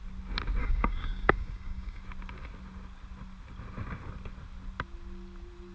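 Shallow stream water sloshing and splashing around a hand that holds a brown trout in the current to revive it before release, with a few sharp knocks and a low rumble about half a second in.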